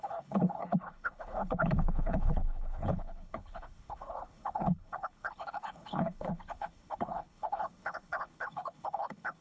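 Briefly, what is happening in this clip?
Chukar partridge calling.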